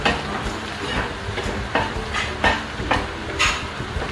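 Metal spoon scraping and clinking against a stainless steel pan in irregular strokes about every half second, as chopped ginger, onion and garlic are stirred in hot oil, with a light sizzle underneath.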